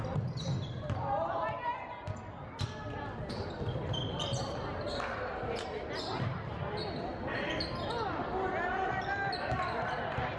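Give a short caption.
A basketball bouncing repeatedly on a hardwood gym floor during play, among the voices of players and spectators in a large gymnasium.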